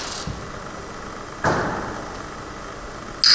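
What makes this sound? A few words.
clicker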